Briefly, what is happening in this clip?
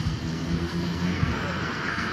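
A motor vehicle running steadily out of sight.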